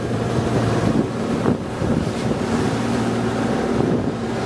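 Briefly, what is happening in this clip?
Small fishing boat under way at sea: wind buffeting the microphone and water rushing along the hull, with the boat's engine running steadily underneath.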